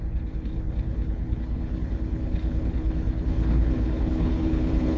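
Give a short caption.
Designed soundtrack.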